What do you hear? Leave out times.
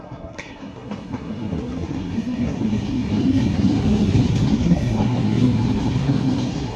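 Passenger train running on the rails, wheels clattering over the track.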